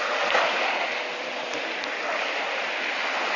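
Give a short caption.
Sea water lapping and splashing close by, a steady wash of small waves.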